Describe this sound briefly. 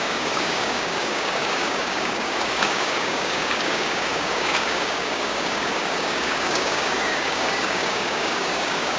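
Whitewater rapids on a large river: a steady, even rush of churning water.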